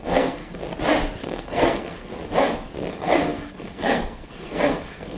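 A pair of smovey swing rings, hollow plastic tube rings with steel balls rolling inside, swung back and forth: a rhythmic rushing rattle of the balls running round the rings, one swell about every three quarters of a second.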